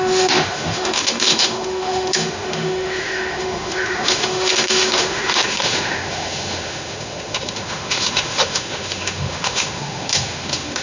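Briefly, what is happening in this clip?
Scattered sharp clicks and taps of a wooden screen-printing frame and paper sheets being handled as a card is lined up under the screen.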